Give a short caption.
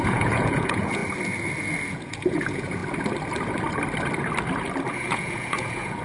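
Scuba breathing heard underwater.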